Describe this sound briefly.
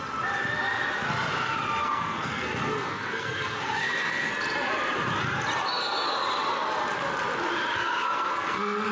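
Basketball bouncing on a hardwood gym court, with a crowd's shouts and chatter echoing in the large gym.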